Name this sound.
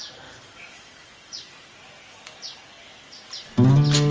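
clicks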